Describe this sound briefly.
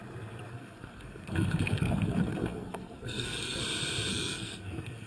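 A scuba diver breathing through a regulator, heard underwater.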